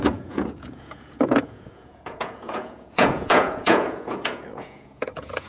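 Wrenches clanking and knocking on the rusty sheet-metal hood of an old engine while a seized bolt is worked loose: a string of irregular metallic knocks, the loudest a little past halfway.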